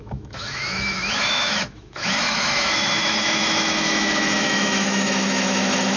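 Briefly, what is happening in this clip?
Cordless drill driving screws through an old wooden board into the chair's wooden legs.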